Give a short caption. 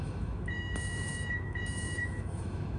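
Hyfrecator (electrosurgical unit) sounding its steady high activation beep in four bursts while its needle electrode desiccates a mole.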